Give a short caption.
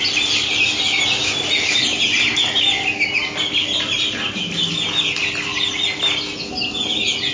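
A flock of young Australorp chickens peeping.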